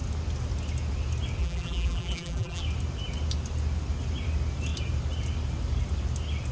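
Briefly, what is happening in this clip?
Steady low rumble and hiss of a garden water fountain and wind, with small birds chirping in quick, irregular high bursts over it.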